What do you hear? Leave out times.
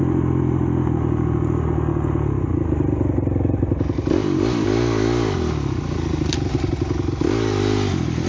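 Honda CRF250X dirt bike's four-stroke single-cylinder engine under way on a trail, its pitch rising and falling as the throttle opens and closes, with rattling from the bike.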